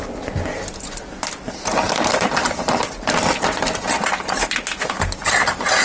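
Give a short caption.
Anti-static shielding bag crinkling and crackling as it is handled and pulled open, with irregular sharp crackles and light clicks as the adapter card is taken out.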